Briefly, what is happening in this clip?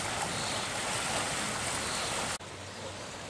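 Swollen, fast floodwater rushing through a stone-walled creek channel in a steady, loud rush.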